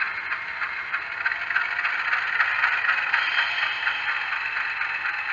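LokSound Select decoder's GE U25B diesel locomotive sound played through the HO model's small speaker: the engine running with a dense, rattling clatter as the model comes to a stop, easing a little near the end.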